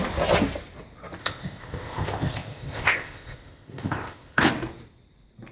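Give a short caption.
Irregular knocks, scrapes and crunching, as of someone moving over a debris-strewn floor.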